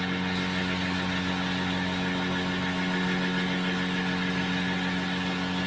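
Gas-heated cotton candy machine running, its spinning head giving a steady, even hum over a constant hiss while floss is wound onto a stick.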